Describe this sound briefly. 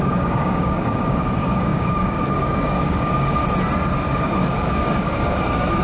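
Navy-blue Sotetsu commuter train pulling into an underground station platform: a steady low rumble with a steady high whine over it.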